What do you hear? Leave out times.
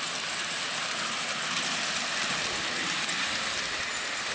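5-inch gauge live-steam Duchess class locomotive running along the track, with a steady hiss of steam.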